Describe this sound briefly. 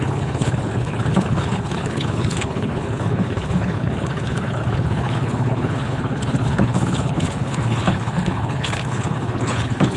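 Steady low rush of wind and sea water around a small outrigger fishing boat.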